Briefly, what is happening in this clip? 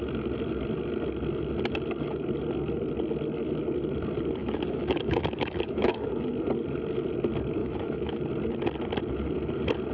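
Steady rumble of mountain bike tyres rolling over a dirt and gravel track.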